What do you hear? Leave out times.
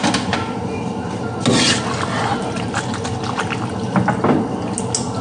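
Wooden spoons stirring and tossing rigatoni in meat sauce in a nonstick frying pan.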